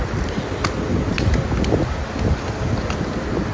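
Wind buffeting the phone's microphone, an uneven low rumble, with a few faint clicks about a second in.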